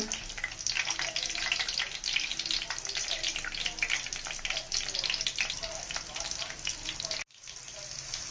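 Breaded stuffed green chillies sizzling in hot frying oil: a dense, steady crackle of small pops. It cuts out for a moment near the end, then resumes.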